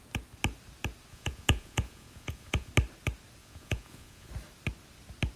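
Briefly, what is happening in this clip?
Apple Pencil tip tapping on an iPad's glass screen during handwriting.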